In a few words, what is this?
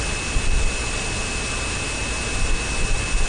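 background noise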